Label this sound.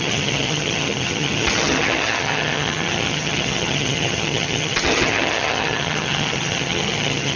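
revolver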